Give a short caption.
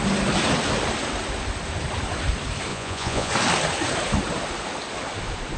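Black Sea waves washing onto a beach in slow surges, with wind rumbling on the microphone.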